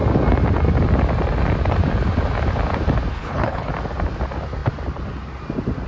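Strong wind buffeting the camera microphone: a loud, ragged low rumble that eases slightly toward the end.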